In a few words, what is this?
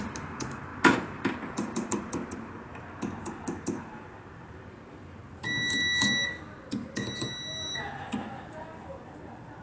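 multimeter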